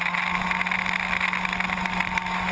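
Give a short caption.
Small two-stroke Baby ROK kart engine buzzing at high revs under the on-board camera.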